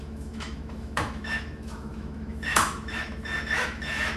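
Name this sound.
cordless drill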